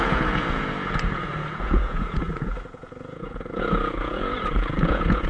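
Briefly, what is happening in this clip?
2014 Honda CRF 250's single-cylinder four-stroke engine heard up close on board while it is ridden around a motocross track, revving up and down in long pulls as the throttle is opened and shut.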